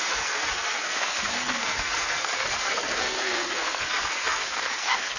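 Audience applauding steadily in a hall, an even wash of clapping that fades as the performers resume speaking.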